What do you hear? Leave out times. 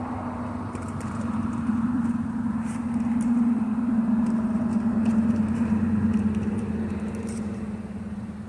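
A car engine running with a steady low hum.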